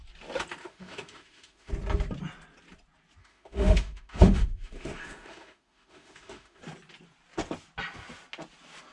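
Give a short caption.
A power chisel or hammer drill hammering into brick in stuttering bursts, cutting out the back half of the brick behind a lintel.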